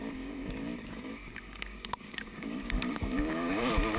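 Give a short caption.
Yamaha dirt bike engine ridden hard on a muddy trail, its pitch rising and falling with the throttle.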